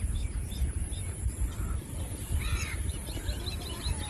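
Low wind rumble on the microphone, with faint bird calls over it: one arched call a little past two and a half seconds in, followed by a quick run of small chirps.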